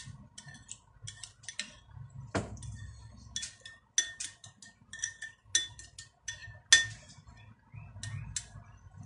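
A metal spoon stirring sweet-and-sour sauce in a porcelain bowl, clinking against the bowl's sides again and again at an uneven pace, with one sharper clink about six and a half seconds in.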